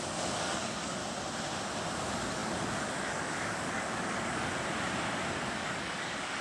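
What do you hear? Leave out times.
Ocean surf: a continuous rushing wash of waves.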